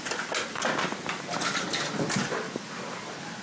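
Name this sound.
cat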